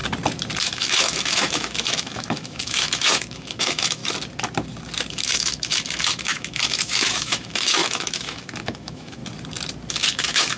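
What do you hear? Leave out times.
Trading-card pack wrappers crinkling and being torn open, in quick irregular crackles, as packs of 2023 Panini Contenders football cards are opened and handled.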